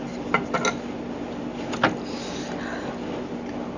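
Light clicks and taps of chopsticks and a drinking glass being handled on a wooden tray. There is a small cluster of knocks about half a second in and one sharper click about two seconds in.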